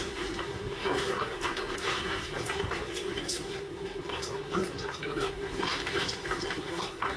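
Small dogs eating dry kibble from metal bowls: faint, irregular clicks and crunches, with a faint steady hum underneath.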